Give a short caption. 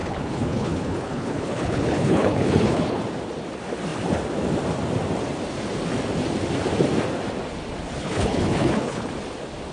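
Surf washing in and out.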